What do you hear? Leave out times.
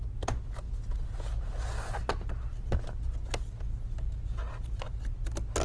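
Plastic prying tool worked along the seam of an HP Pavilion 16 laptop's plastic bottom cover, giving scattered sharp clicks as the cover's clips pop free, with soft scraping.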